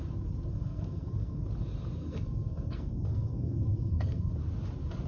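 Wall-mounted washroom hand dryer blowing steadily, heard as a low rumble, with a few faint ticks over it.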